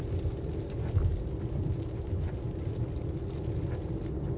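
Inside a car cruising on a rain-wet highway: a steady low rumble of tyres and engine with a constant hum.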